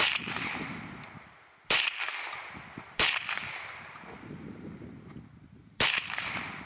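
Ruger SR22 .22 LR semi-automatic pistol firing four single shots at an uneven pace, each crack trailing off in a long echo.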